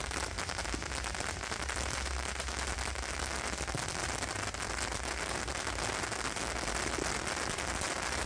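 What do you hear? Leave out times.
Beehive rockets (Taiwanese fengpao) firing en masse: countless bottle rockets whizzing and popping in one dense, unbroken crackle, with a low rumble underneath.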